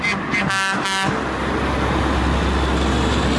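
A horn toots briefly at the start and again about half a second in, then a concrete mixer truck's diesel engine runs with a steady low rumble as the truck drives past.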